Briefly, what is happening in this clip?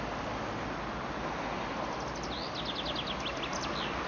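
Diesel locomotives running at a railway station.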